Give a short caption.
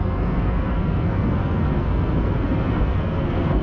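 Rimac Nevera quad-motor electric hypercar accelerating flat out from about 160 to over 320 km/h, heard inside the cabin. A loud, steady roar of wind and tyres carries a faint high electric-motor whine over it.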